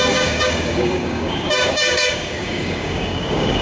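A vehicle horn honking on a city street: a sounding at the start, then three short toots in quick succession about two seconds in, over a steady rumble of traffic.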